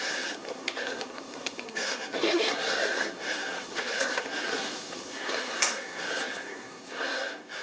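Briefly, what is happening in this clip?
A man weeping into his hands.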